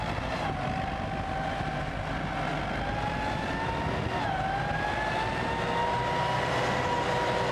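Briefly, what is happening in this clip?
CLAAS Talos 240 tractor's diesel engine working under load as it pushes soil with a front blade.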